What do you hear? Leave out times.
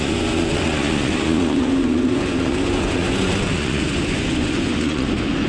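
Vehicle engine under way, its pitch rising and falling again and again as it revs up and eases off.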